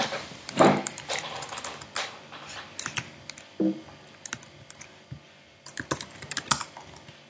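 Typing on a computer keyboard: irregular keystrokes, with a few heavier strokes among them.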